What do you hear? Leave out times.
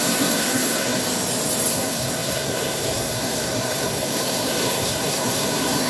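A CNC router's 3.2 kW spindle surfacing a wood slab. The cutter makes a steady cutting noise over a few steady tones, with dust extraction drawing through the brush shoe.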